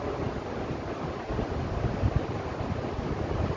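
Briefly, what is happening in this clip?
Steady rushing noise with uneven low gusts, like moving air buffeting the microphone.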